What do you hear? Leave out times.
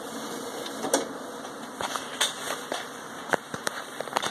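Scattered clicks and knocks of a DVD being handled and loaded into a desktop computer's disc drive, over the computer's steady hum.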